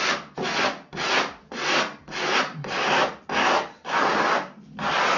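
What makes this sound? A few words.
spatula scraping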